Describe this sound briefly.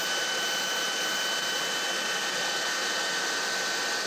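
Handheld electric sander starting with a rising whine and running steadily as a small piece of wood is pressed against it; the whine dips briefly under load before the sander cuts off. A few light knocks follow as it is set down.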